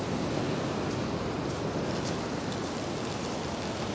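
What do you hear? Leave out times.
Ocean surf breaking and washing up a sandy beach, a steady rush of noise.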